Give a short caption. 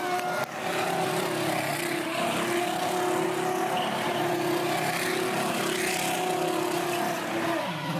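Formula One car's engine held at steady high revs as the car spins donuts.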